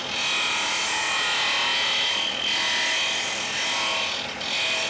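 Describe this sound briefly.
Axminster bench disc sander running with a steady motor hum.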